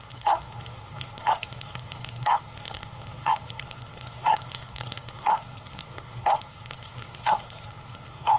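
A steady ticking, one tick a second, over a low hum and faint crackling.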